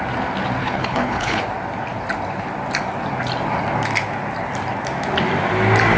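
Lychee shells cracked and peeled by hand, giving scattered crisp clicks and crackles, with close-up chewing of the soft fruit.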